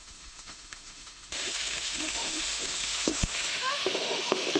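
Food going into a pan of hot oil: a loud sizzle starts suddenly about one and a half seconds in and keeps going, with one sharp knock of a utensil about two seconds later.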